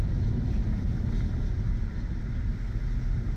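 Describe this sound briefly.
Ford F-150 pickup driving along a dirt road, heard from inside the cab: a steady low rumble of engine and tyres.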